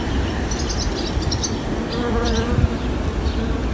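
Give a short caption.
Honeybees humming on a comb frame lifted out of the hive: a faint steady hum, with a single bee buzzing louder for a moment a couple of times.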